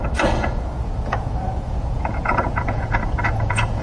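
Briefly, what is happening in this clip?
Radiator hose and fittings being handled and fitted by hand.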